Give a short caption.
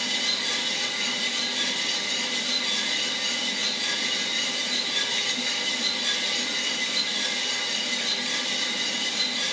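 Coffee drum roaster running mid-roast: the drum turning with beans tumbling inside, over steady motor and fan noise with a faint whine.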